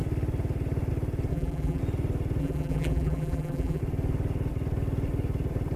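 Motorcycle engine running steadily at a low, even road speed, heard close up from the rider's seat. One small click about halfway through.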